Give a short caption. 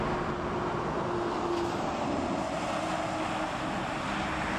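Jet engine noise from a British Airways Boeing 787 climbing away after take-off on its two Rolls-Royce Trent 1000 engines: a loud, steady roar.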